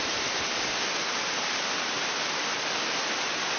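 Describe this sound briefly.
Lady Barron Falls pouring down close by: a steady, loud rush of falling water with no change in level. A few faint low thumps sit underneath it.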